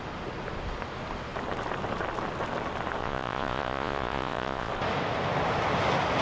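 Sea surf washing on a rocky shore, with wind on the microphone, swelling louder about four and a half seconds in.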